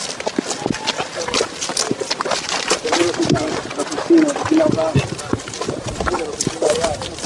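A group walking on pavement: irregular footsteps and sharp clicks, with faint, indistinct voices in the background.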